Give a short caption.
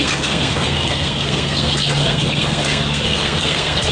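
A large flock of young chicks peeping all together, a dense and steady high chirping.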